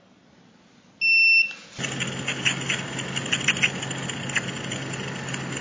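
An essenzapura Lux oil diffuser beeps once as it is switched on, then its nebulizer starts running with a steady hum and hiss and an irregular crackling bubbling, the sign of an overfilled oil bottle covering the air intake.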